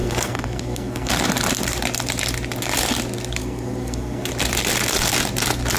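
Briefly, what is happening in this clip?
Thin clear plastic bag crinkling and rustling in the hands as it is opened, in loud irregular bursts.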